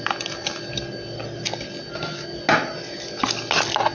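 Light taps and soft knocks as pieces of green and red pepper are dropped onto a pile of chopped parsley and garlic. The loudest tap comes about two-thirds of the way in, with a quick cluster near the end, over a faint steady hum.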